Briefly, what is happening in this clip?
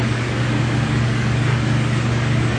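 Steady low background hum with a few light metallic clicks of a screwdriver turning small screws into a two-barrel carburetor body.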